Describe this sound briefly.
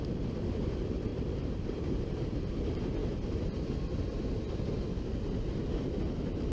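A motorcycle riding at road speed: a steady, dense rush of wind and road noise on the bike-mounted camera, with the engine running beneath.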